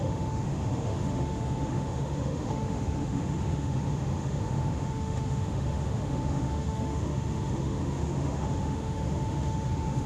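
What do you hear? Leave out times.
Heavy machinery engines running steadily.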